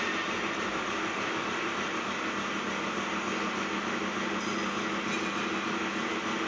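H-beam end face milling machine running steadily, a constant mechanical drone with a steady hum from its milling head drive.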